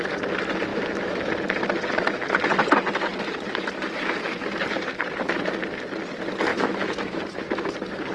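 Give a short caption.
Hardtail mountain bike riding down a dry, dusty, bumpy trail: tyres crackling over dirt and loose stones, and the bike rattling over braking bumps with no rear suspension. The noise eases briefly a few times.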